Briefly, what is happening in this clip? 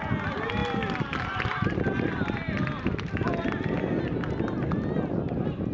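Several men's voices shouting and calling out across a football pitch.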